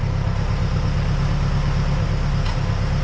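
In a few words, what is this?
tractor engine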